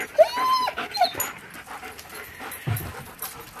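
German Shepherd whining: a short, high, rising-and-falling whine about half a second in and a brief second one just after, followed by a low thump nearly three seconds in.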